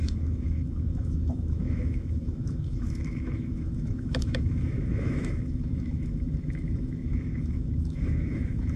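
Steady low hum of a small boat's motor running slowly, with a few soft swishes and a few light clicks.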